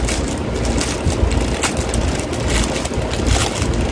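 Plastic packaging of a diamond-painting kit's resin drills crinkling and crackling as it is opened and handled, in irregular sharp crackles over a low rumble of handling noise.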